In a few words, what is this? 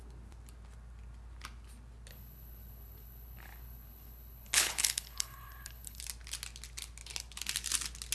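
plastic bag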